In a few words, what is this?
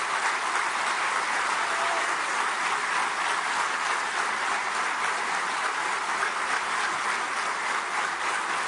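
applause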